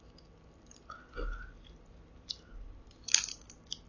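Close-miked chewing of king crab meat: soft wet mouth clicks, with a louder crackle a little after three seconds in.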